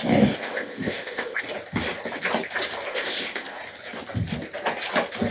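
Central Asian Shepherd (Alabai) puppies eating from metal bowls, making irregular chewing, snuffling and slurping noises, with a few louder bursts near the end.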